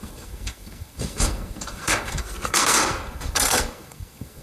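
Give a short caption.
Knocks and clicks from the metal-framed mitre saw cart being handled: a scattering of light, sharp knocks.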